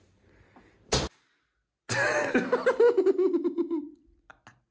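A single sharp smack about a second in, then a burst of a man's laughter, quick pulses falling in pitch, lasting about two seconds.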